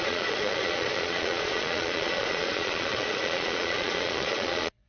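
A powerful hair dryer blowing steadily, heating a rusted, seized screw; it stops abruptly near the end.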